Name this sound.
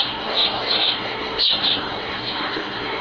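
bird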